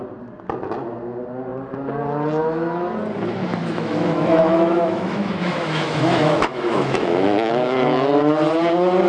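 Citroën DS3 rally car's engine revving hard, its pitch climbing again and again through gear changes, dropping around the middle and then climbing once more, with a single sharp crack about six and a half seconds in. A hiss of spray off the wet tarmac runs underneath.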